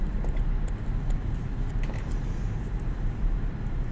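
Steady low rumble of lecture-room background noise, with faint light ticks and rustles scattered through it.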